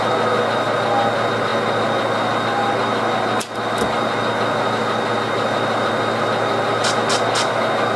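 Sound-equipped HO-scale model diesel locomotives idling, a steady engine hum from their onboard speakers. A single click with a momentary drop in the hum comes a little after three and a half seconds in, and a few faint ticks come near the end.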